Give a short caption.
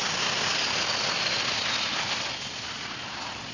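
McDonnell Douglas KC-10 Extender's three turbofan engines at takeoff power during the takeoff roll.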